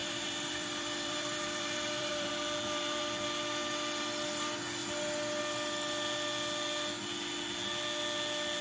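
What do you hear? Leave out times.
CNC router spindle running steadily while its bit mills cam clamp profiles in 1/2-inch MDF, with a dust-collection vacuum running through the dust shoe.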